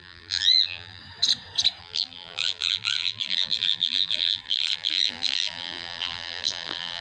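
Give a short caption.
Brown-throated sunbirds (sogon) calling in a group: many short, sharp, high chirps and quick trills, with dense runs of rapid chirping in two stretches, over a faint steady high whistle.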